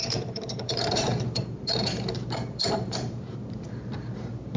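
Metal wrenches clicking and scraping on the body bolts of a three-piece stainless ball valve as they are tightened, in a handful of irregular clinks.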